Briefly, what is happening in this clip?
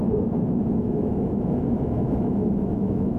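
Onboard running sound of a Keihan 13000 series electric train with Toyo IGBT VVVF traction: a steady wheel-and-rail rumble.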